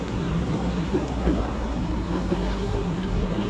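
Two-door Ford Bronco driving slowly up a rutted dirt hill: a steady low engine rumble with wind noise on the microphone.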